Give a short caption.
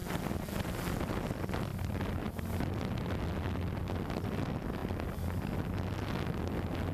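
Blade 350 QX quadcopter's brushless motors and propellers buzzing with a steady low hum in flight, heard from its onboard camera, with wind rushing over the microphone.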